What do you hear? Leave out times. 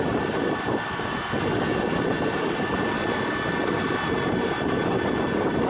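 Southport Pier train running along the pier, heard from on board: a steady rumble and rattle of the moving train with several steady whining tones over it.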